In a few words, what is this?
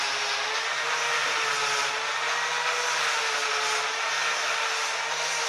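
angle grinder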